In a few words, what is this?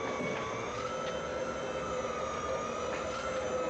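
power tool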